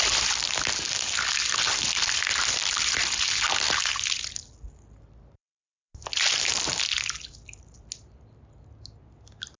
Sound effects > Natural elements and explosions
Water - Pour above a puddle
Pour liquid over a puddle. * No background noise. * No reverb nor echo. * Clean sound, close range. Recorded with Iphone or Thomann micro t.bone SC 420.
basin, bath, bathroom, bowl, caraf, container, crockery, dish, dishes, empty, emptying, glass, gurgle, jug, libation, liquid, pitcher, plants, pot, pots, pour, pouring, puddle, splash, tableware, wash, washing, water, watering